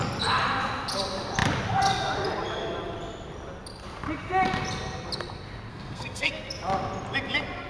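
Indoor pickup basketball game: a basketball bouncing and players' feet on a hardwood court, with players' voices calling out now and then.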